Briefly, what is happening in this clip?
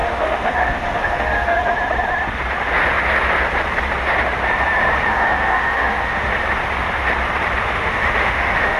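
Airflow buffeting the microphone of a camera mounted on a hang glider's wing in flight: a loud, steady rushing rumble.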